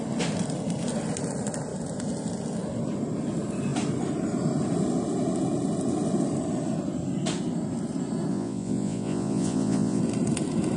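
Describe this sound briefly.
Butane blow torch on a gas canister burning with a steady rushing hiss of flame as it is played over a chicken, with a few sharp crackles scattered through.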